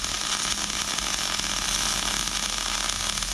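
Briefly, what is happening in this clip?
MIG welding arc crackling steadily while a bead is laid on a steel car frame.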